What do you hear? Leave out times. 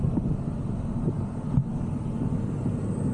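Car driving slowly over a rutted dirt road, heard from a roof-mounted camera: a steady low rumble of tyres, engine and wind.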